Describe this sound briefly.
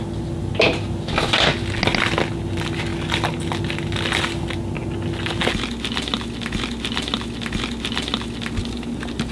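Hands handling a cocoa powder container and a ceramic mug.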